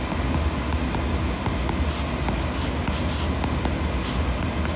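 Stylus writing on a tablet's glass screen: several short, faint scratching strokes, most of them between about two and four and a half seconds in, over a low hum.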